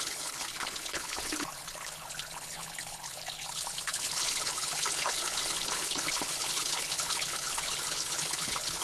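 A small mountain spring trickling and splashing into a plastic water bottle as it is filled, with scattered drips and light ticks over a steady running-water hiss.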